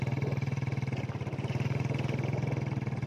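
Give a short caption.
Small motorcycle engine running steadily while riding, its low hum swelling and easing slightly with the throttle.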